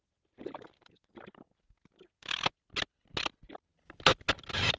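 Irregular short scrapes and taps of hands and tools on wood and metal while a gas strut bracket is marked out and positioned for mounting.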